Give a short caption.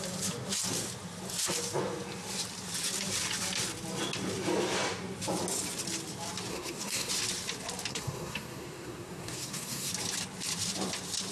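Savannah monitor eating a mouse on newspaper: scattered sharp clicks and soft rustling of paper and claws as it works the prey down, over a steady low hum.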